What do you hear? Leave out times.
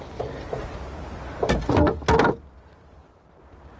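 Scattered clicks and knocks of a gas-charged trunk lift support being worked onto its mounts on a 1997 Jaguar XJ6.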